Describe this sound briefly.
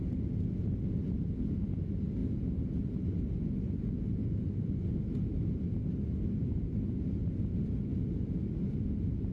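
Jet airliner in flight, heard from inside the passenger cabin: a steady, low noise of engines and rushing air.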